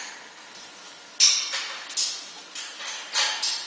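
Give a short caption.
Adult boxer and boxer puppy play-wrestling on a blanket: irregular short rustles and breathy noises from the dogs' mouthing and tussling.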